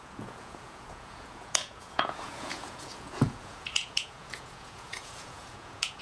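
Small metal parts, a washer and a nut, clinking as they are handled and set down, with several sharp irregular clicks. The loudest come about two seconds in and near the end.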